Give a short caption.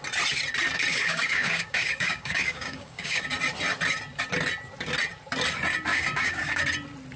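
Metal trowel scraping and working wet cement mortar in rapid, uneven strokes, with clinks of metal on metal.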